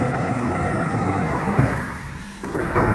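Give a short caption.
PET blow moulding machine cycling.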